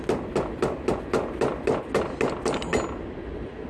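Rubber mallet striking a rubber handlebar grip to drive it further onto a scooter's handlebar, with the grip slicked with hairspray. About a dozen quick strikes, roughly four a second, stop about three seconds in.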